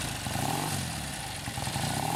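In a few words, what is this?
motorcycle engine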